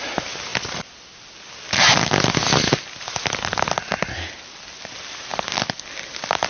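Crackling, rustling bursts: a loud one of about a second near the start, then weaker ones in the middle and later, with quiet gaps between.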